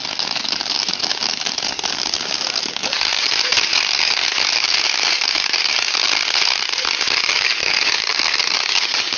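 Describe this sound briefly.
Ground fireworks fountain spraying sparks.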